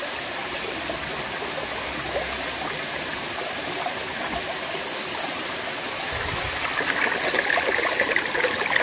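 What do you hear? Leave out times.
Steady rushing of running water, like a stream.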